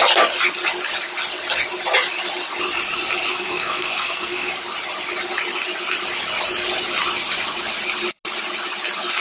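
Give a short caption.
Steel spoon stirring and scraping a mashed potato and onion filling in a non-stick pan.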